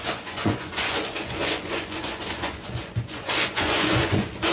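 Newspaper crackling and rustling as a snake's body drags and thrashes across it, in a string of short rustles that are loudest about three and a half to four and a half seconds in.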